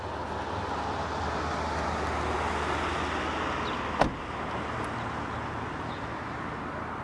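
Jet engines of a Boeing 737 airliner on final approach with its gear down, a steady rushing roar that swells as it nears overhead. A single sharp click about halfway through.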